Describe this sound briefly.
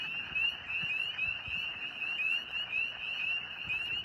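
A dense chorus of spring peepers, many high, short rising peeps overlapping without a break, with wood frogs clucking more faintly beneath.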